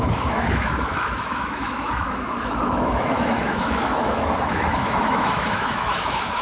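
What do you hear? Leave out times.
Road traffic passing on a multi-lane road: a steady rush of tyre and engine noise, with wind rumbling on the microphone.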